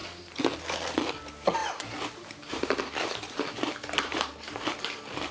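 Foil snack pouch crinkling as it is handled, with crunchy cookie dough bites being bitten and chewed.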